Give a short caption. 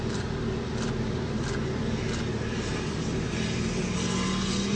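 A car passing on a wet highway.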